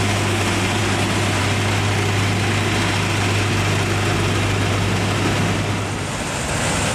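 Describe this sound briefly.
Heavy truck diesel engine running with a steady low drone.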